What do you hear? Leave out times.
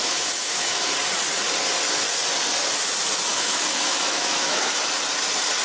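Soft, uneven swishing of a wash mitt over foamy car paint.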